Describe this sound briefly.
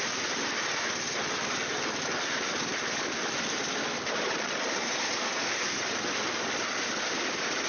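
Tofalar 500 Long motorized snow tow running under way, its engine and track noise mixed with a steady rush of wind.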